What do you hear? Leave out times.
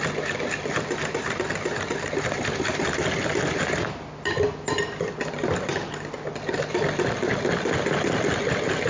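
Cake batter of eggs, stevia and fruit purée being beaten in a mixing bowl: a fast, continuous run of clicking and scraping against the bowl.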